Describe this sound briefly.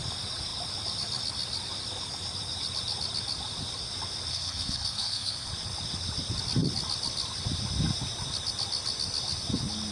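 Insects singing in the grass.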